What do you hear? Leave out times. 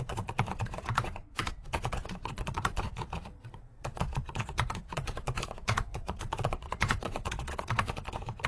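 Continuous fast typing on stock Gateron Silent Brown switches in the plastic-housed mStone Groove F keyboard: a dense stream of key strikes broken by a few brief pauses.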